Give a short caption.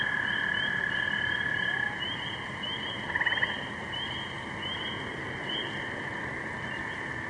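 A frog chorus from a swamp at night.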